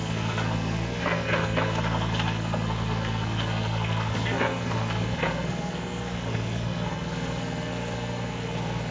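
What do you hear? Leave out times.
Volvo EC25 mini excavator's diesel engine running steadily.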